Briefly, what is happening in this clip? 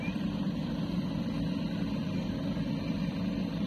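Sonalika tractor's diesel engine running steadily under load as it pulls a loaded soil trailer.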